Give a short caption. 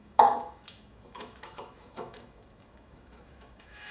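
A small wire brush scrubbing rust off a corroded pocket-knife blade.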